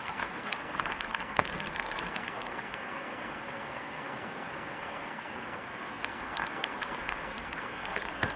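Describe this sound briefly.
Wheels rolling over a dirt and gravel track: a steady crunching hiss thick with small clicks and rattles, louder in several rough patches.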